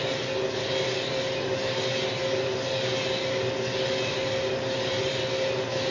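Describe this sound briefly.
Small drum coffee roaster running.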